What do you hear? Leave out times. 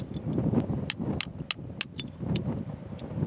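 Hammer blows on a steel chisel driven into rocky ground.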